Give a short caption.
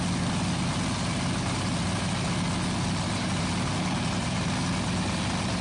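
Nitromethane-fuelled Daimler V8 dragster engine running at a steady idle.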